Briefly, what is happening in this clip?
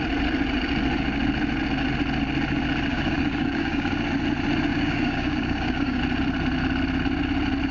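Single-cylinder engine of a 1930 Terrot 350 HST motorcycle running steadily at low revs, with other vintage motorcycle engines running around it.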